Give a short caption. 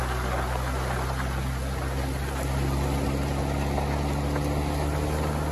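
Off-road pickup truck's engine running steadily as it drives up a gravel forestry road.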